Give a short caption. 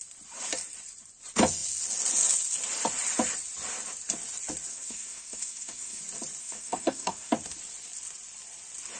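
Stuffed cauliflower paratha sizzling in hot fat on a nonstick tawa as it roasts, with repeated clicks and scrapes of a spatula pressing it down against the pan.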